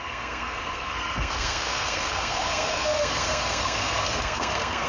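Kitchen faucet running water over fresh cranberries in a colander, starting about a second in and cutting off just before the end. Under it, the steady whir of a stand mixer whipping heavy cream.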